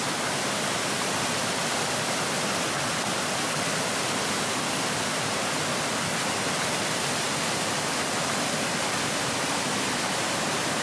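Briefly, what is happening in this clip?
High Falls on the Little River: falling water rushing steadily, heard close up at the base of the falls as one dense, unbroken hiss.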